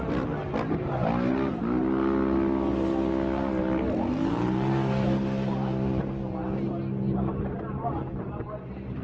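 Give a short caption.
Engines of racing side-by-side UTVs revving up and down as they run a dirt track with jumps.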